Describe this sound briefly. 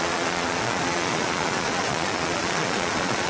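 Waterfall: a steady, even rush of water falling over rock.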